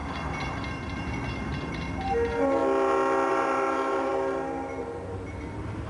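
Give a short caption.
GE C39-8 diesel locomotive blowing its air horn in the grade-crossing signal: long, long, short, long, a chord of several notes.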